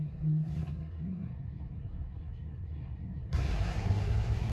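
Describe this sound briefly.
City bus engine running with a steady low hum.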